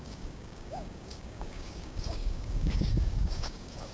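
Scattered knocks and crunches, thickest in the second half, over a low rumble on the microphone.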